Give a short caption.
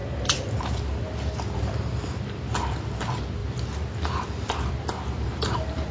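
Close-up mouth sounds of a person chewing and biting breaded chicken steak and seasoned spaghetti, with scattered sharp clicks and crunches, over a steady low hum.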